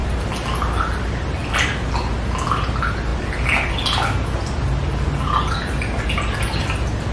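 Water poured from a plastic jug into the intake ports of a Ford 1.0L EcoBoost three-cylinder cylinder head, trickling and gurgling in short irregular splashes and drips: the water test for leaking intake valves.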